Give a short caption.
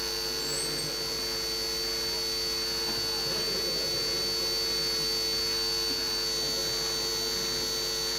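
Steady electrical hum made of several constant tones, including a thin high whine, holding an even level.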